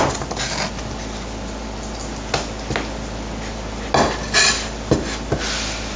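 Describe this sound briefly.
Chinese cleaver slicing a peeled potato on a wooden cutting board: a few separate knocks of the blade meeting the board, unevenly spaced.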